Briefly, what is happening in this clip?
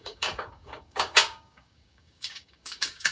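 Irregular metal clicks and clinks, a dozen or so sharp ones with short gaps, some ringing briefly: steel sockets being handled on a socket rail and tried on acorn nuts to find their size.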